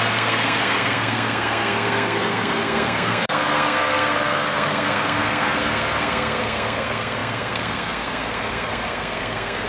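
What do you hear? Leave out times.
Road traffic on a narrow street: a Mercedes-Benz lorry's diesel engine runs at low speed close by, with cars and scooters passing.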